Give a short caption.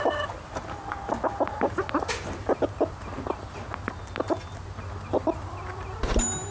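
Hens clucking in short, repeated calls.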